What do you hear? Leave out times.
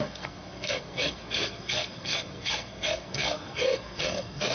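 Scales being scraped off a gutted rainbow trout.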